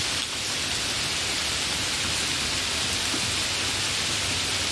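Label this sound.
rain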